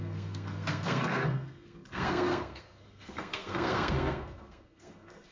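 A wooden kitchen drawer pulled open and cutlery rattled in it, in three loud noisy bursts about a second apart. Under the start runs a steady low hum that stops about a second in.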